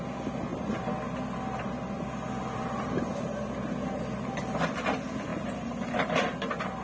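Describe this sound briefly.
JCB 3DX backhoe loader's diesel engine running steadily under digging load.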